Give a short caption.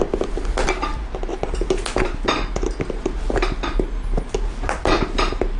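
Hand tools working at the sole edge of a leather boot: a blade and pick prying and cutting, giving irregular scrapes, clicks and knocks.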